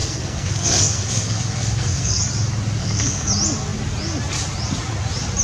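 Outdoor ambience: a short, high chirp repeated roughly once a second over a steady low hum, with a few faint clicks.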